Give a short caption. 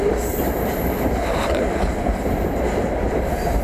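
Moving freight train running over the rails close up, a steady heavy rumble and clatter of wheels and wagons.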